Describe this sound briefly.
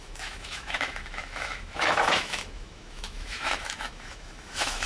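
Heavy paper pages of a large photocopy artist's book being turned by gloved hands.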